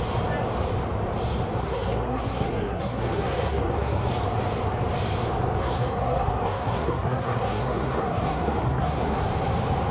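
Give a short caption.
Metro-Cammell M-Train electric multiple unit running, heard from inside the passenger car: a steady low rumble with wheel-on-rail noise.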